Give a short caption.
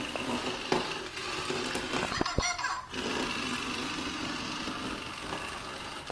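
Zhu Zhu Pets battery-powered toy hamster running across a tile floor.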